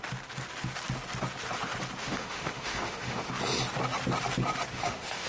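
Cloth rubbed briskly by hand over the aluminium casing of a Kirby vacuum, buffing off metal polish: an uneven scrubbing and swishing with a louder stroke about three and a half seconds in.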